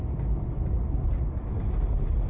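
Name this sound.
car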